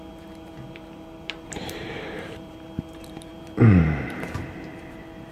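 Small light clicks and scratches of broken regulator/rectifier pieces and a screwdriver being handled, over a steady electrical hum. About four seconds in, a short wordless murmur of a man's voice is the loudest sound.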